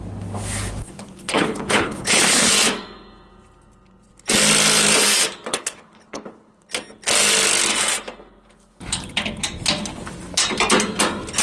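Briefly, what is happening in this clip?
Socket ratchet clicking in repeated quick runs, with short pauses between, as bolts are turned in or out.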